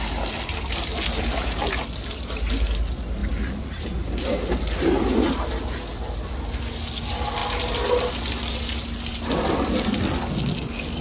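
Water from a tap-fed garden hose spraying onto a car's body panels and wheel arch, a steady hiss and splash of spray. It is the pre-rinse that wets the paint and loosens dust before shampooing.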